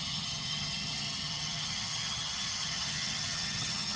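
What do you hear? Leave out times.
Cessna Citation CJ4 business jet's twin Williams FJ44 turbofans whining at taxi power, a steady high whine over a low rumble that grows gradually louder.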